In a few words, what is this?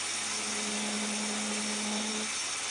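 power tool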